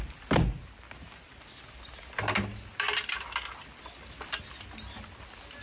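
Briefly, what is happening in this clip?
Wooden rear door of a DIY kei-truck camper shell being handled and shut.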